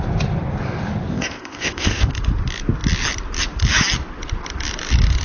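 Fly reel's click-and-pawl ratchet clicking in irregular runs, starting about a second in, after a steady hiss.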